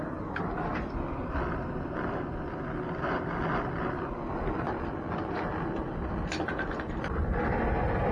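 Handheld butane torch burning with a steady hiss while heating copper pipe fittings. A couple of sharp clicks come about six seconds in, and the flame noise turns louder from about seven seconds in.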